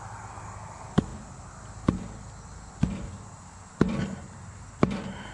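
Five sharp knocks, about one a second, as the loose wooden board at the foot of the mailbox post is struck back into place.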